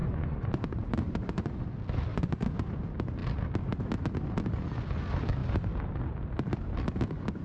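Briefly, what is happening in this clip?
A fireworks display going off without pause: rapid bangs and crackling packed close together over a constant deep rumble of booms.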